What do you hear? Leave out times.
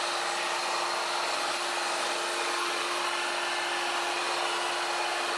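Handheld heat gun running steadily, its fan giving a constant hum under a rushing blast of air, as it blows across wet epoxy resin to spread the white into ocean-wave lacing.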